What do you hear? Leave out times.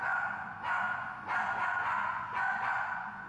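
Dogs barking repeatedly in short, sharp barks.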